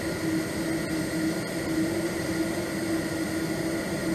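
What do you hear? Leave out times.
Swiwin 170B model jet turbine heard from on board the jet in flight: a steady high whine over rushing air.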